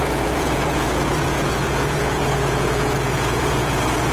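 Crawler rice combine harvester running steadily as it cuts and threshes rice: a loud, even engine hum with the machinery's noise over it.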